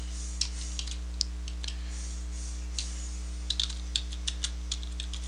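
Computer keyboard keys tapped in short, irregular runs over a steady low hum: a password being typed to unlock the computer's lock screen.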